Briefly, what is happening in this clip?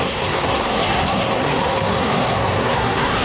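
Steady faint hum of a distant engine running under open-air background noise.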